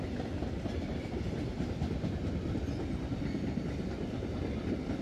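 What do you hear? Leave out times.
Freight train of covered sliding-wall wagons rolling past close by: a steady rumble of wheels on rail, broken by a running series of sharp clicks as the wheels cross rail joints.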